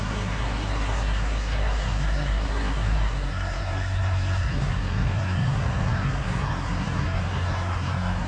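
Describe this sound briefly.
A motor vehicle's engine running steadily with a low hum.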